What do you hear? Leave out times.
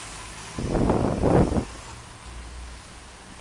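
A car passing along the street.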